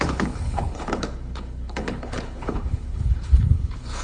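Clicks and knocks of a hand working the knob and lock of a glass door, with a louder low rumble near the end as the door and phone are moved.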